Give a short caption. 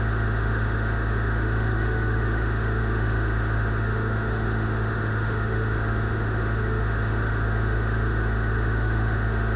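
Outboard motor running at a steady, unchanging speed, pushing the boat along.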